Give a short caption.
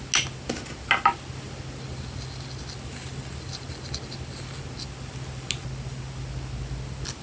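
Scattered small plastic clicks and taps as makeup containers are handled and opened: a compact case and small cosmetic tubes with their caps pulled off.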